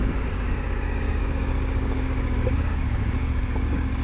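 KTM 1290 Super Adventure R's V-twin engine running steadily, with a slight shift in pitch about three seconds in.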